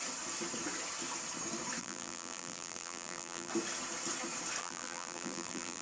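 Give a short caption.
Water running steadily, with a couple of small knocks.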